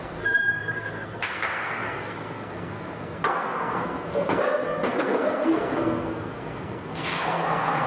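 Chairs and furniture being moved on a hard floor: a short high squeak about half a second in, then sharp knocks and a run of smaller bumps, and a longer scraping rush near the end.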